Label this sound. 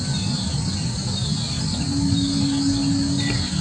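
insects and birds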